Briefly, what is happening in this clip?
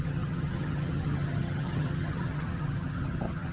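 Road traffic: vehicle engines running as a steady low rumble.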